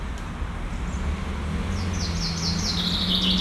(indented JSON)
{
  "title": "Klaipėda, Lithuania, at school - laipėda, Lithuania, at school",
  "date": "2021-07-02 17:20:00",
  "description": "The soundscape at Zaliakalnis school. A pair of drunkards...",
  "latitude": "55.70",
  "longitude": "21.14",
  "altitude": "9",
  "timezone": "Europe/Vilnius"
}